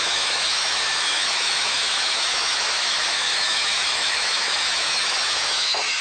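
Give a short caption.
DeWalt angle grinder with a cut-off wheel cutting through a steel bar held in a vise, a loud steady high grinding hiss.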